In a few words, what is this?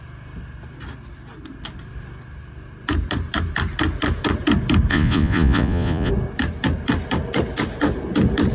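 hammer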